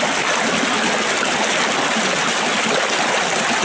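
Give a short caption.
Shallow river water rushing and burbling steadily over rocks, an even, unbroken wash.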